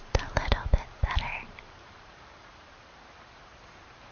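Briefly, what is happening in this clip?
A woman whispering close to the microphone in short, broken phrases, which the recogniser did not catch as words.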